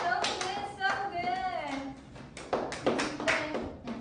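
Several people clapping their hands along in a loose rhythm, with voices chanting between the claps.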